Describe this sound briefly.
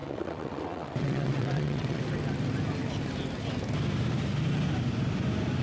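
410 sprint car engines running, heard in a series of cut-together shots.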